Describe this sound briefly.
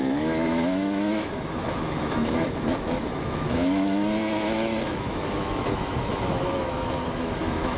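Husqvarna 300 two-stroke dirt bike engine riding under throttle.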